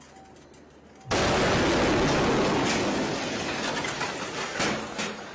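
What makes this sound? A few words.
explosion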